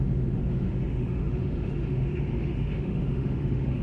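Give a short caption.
Steady low hum of a car's idling engine, heard from inside the cabin.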